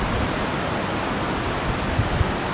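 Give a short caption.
Wind blowing across the camera microphone: a steady rushing hiss with uneven low buffeting rumbles.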